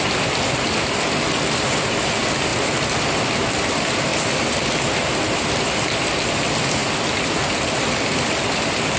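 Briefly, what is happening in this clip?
Heavy rain pouring steadily onto leafy trees and puddled ground, an even hiss that does not let up.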